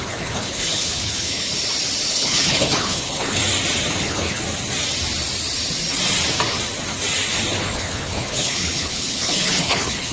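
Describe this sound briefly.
Automatic cellophane overwrapping machine running. Its steady hiss swells again and again in a repeating cycle as boxes are wrapped, over a faint low hum.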